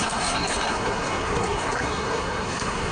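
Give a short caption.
Instant cup soup being made in a metal camping mug: a foil packet rustles as the powder is shaken in, with liquid pouring and light clinks against the mug.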